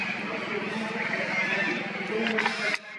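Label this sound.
speech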